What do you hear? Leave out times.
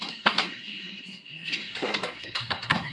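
Hail and heavy rain hitting an RV's roof and windows.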